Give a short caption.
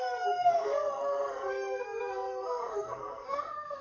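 Several dogs howling together in long, wavering howls at different pitches, the howl dogs give when they think their owner has left the house.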